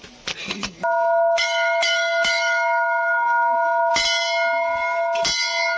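Hanging brass temple bell rung by hand. Its clapper strikes about six times at uneven intervals, starting about half a second in, and the tone rings on steadily between strikes.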